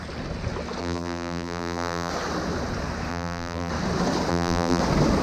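Water splashing and sloshing among shoreline rocks as a hooked Atlantic bonito thrashes at the surface, mixed with waves washing over the rocks; it grows louder toward the end.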